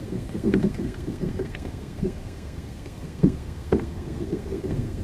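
Handling noises in a plastic fishing kayak: low rubbing and shuffling with a few knocks against the hull, the sharpest about three and a half seconds in, as a freshly caught trout is held and checked.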